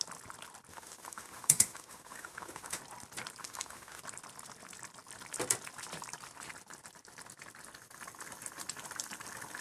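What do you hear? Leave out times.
Pork sinigang soup simmering in a stainless steel pot, a steady bubbling hiss, while a metal ladle stirs it and clinks against the pot now and then.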